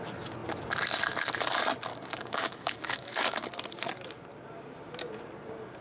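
A foil trading-card pack wrapper torn open with a loud ripping crinkle about a second in, followed by a couple of seconds of lighter crackling as the wrapper is crumpled and the cards are pulled out.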